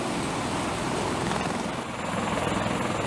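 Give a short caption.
CH-53 heavy-lift helicopter running.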